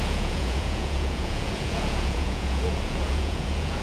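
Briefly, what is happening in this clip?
Twin MAN V8 diesel engines driving Marine Jet Power 350X waterjets at speed: a deep, steady drone under the rush of the jet wake and wind buffeting the microphone.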